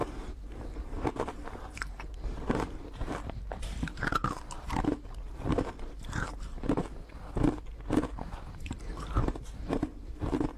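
A person biting and chewing powdery shaved ice, a steady run of crisp crunches and clicks about twice a second. The audio is played slightly sped up.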